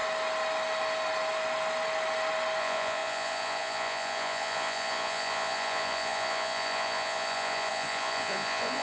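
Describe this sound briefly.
Vax SpotWash carpet cleaner's suction motor running steadily with a high whine while its hand tool is worked over stair carpet.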